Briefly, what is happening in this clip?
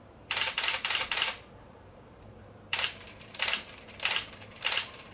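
Nikon F4 35mm SLR firing: shutter and built-in motor film advance in two short bursts of several frames in continuous low-speed mode.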